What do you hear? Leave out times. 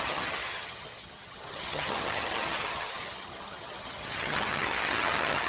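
Waves washing up a sandy beach.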